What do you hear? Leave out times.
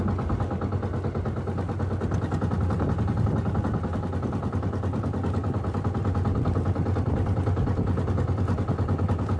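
Outrigger boat's engine running steadily, a rapid, even putter.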